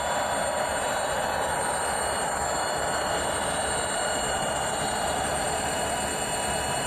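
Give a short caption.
Brushless gearless direct-drive rear hub motor (48V 1500W) spinning an unloaded 26-inch wheel: a high electric whine of several tones over a hiss.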